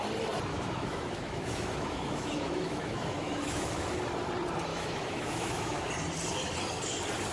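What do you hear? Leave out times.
Steady room ambience of a busy indoor public space: a constant wash of background noise with faint, indistinct distant voices.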